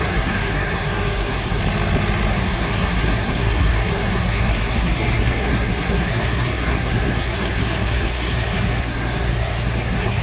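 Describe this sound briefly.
Massey Ferguson tractor diesel engines running steadily as one tractor tows another's heavily loaded trolley.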